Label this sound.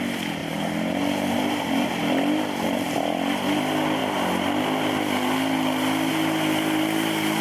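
ATV engine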